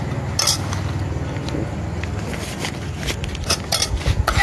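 Steel spoon clinking and scraping against an aluminium mixing bowl as aloo kabli is stirred and scooped, with one sharp clink about half a second in and a run of quicker clinks near the end, over a low steady hum.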